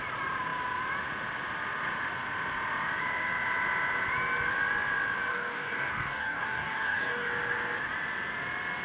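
Radio-controlled model submarines' electric motors whining, heard underwater: several high steady tones that shift in pitch now and then as the motors change speed, over a hiss.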